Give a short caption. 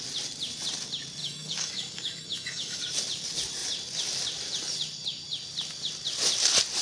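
Rustling and soft pattering as goat manure is handled and scattered around garden plants.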